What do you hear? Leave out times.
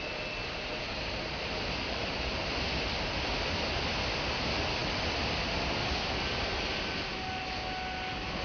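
Electric motor and propeller of a T1 Ranger RC plane whining in flight, heard from an onboard camera with heavy wind rush.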